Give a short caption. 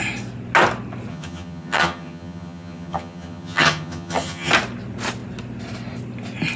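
Hands tearing roast chicken off the bone in a thin aluminium foil pan: a series of sharp clicks and crackles.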